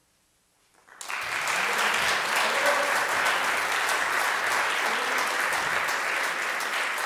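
About a second of near silence, then a concert audience suddenly breaks into applause at the end of the piece, and the clapping carries on steadily.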